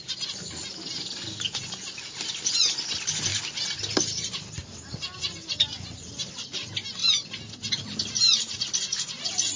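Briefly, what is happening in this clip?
Small finches chirping in rapid, high-pitched clusters of twitters.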